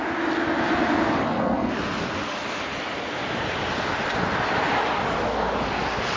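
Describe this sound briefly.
A passing vehicle.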